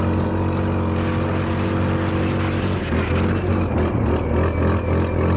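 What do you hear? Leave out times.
ATV engine idling steadily.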